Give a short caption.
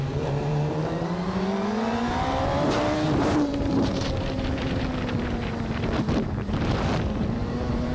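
Superbike engine heard from onboard at speed.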